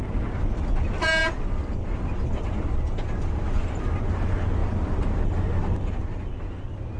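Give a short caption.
Intercity bus engine running with road rumble, heard on board while the bus drives along.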